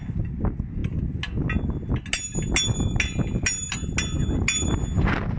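Repeated sharp metal-on-metal strikes ringing on the same high tones, about two or three a second through the middle, as tools work the steel bolts of a pipeline valve flange. Wind rumbles on the microphone underneath.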